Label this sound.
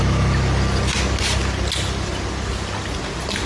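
chopsticks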